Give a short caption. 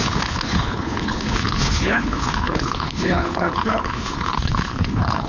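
Indistinct voices talking throughout, with crackling and rustling of something rubbing against the covered microphone.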